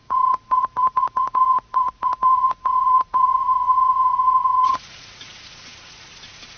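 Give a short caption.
A steady high test beep sounds first as about eight short pips.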